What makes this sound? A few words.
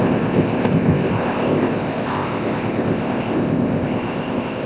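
wind and waves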